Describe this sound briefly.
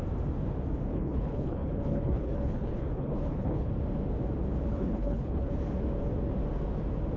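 Steady rumble and rattle of a moving freight train, heard from on board an open freight car.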